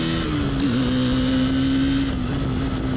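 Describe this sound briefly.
Yamaha RD 350's two-stroke parallel-twin engine running under way, heard from the saddle, holding a fairly steady pitch that dips briefly and picks up again a few times.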